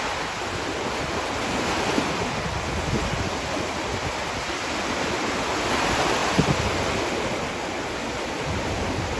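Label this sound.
ocean waves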